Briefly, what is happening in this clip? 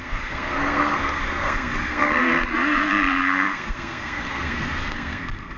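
Kawasaki KX250 motocross bike's engine heard from on board, revving up and falling back over and over as the throttle is worked through the track.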